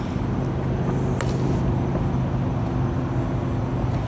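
A single sharp click about one and a half seconds in, from a thin plastic water bottle crackling as it is chugged, over a quiet background with a faint steady low hum.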